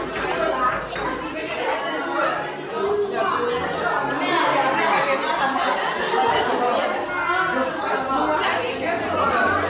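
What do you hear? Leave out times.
Chatter of a group of children and adults talking over one another, with no single voice standing out.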